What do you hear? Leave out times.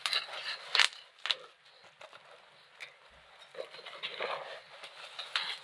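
Plastic bubble wrap and packing tape crinkling and crackling as a parcel is handled and cut at with a kitchen knife, with scattered sharp clicks.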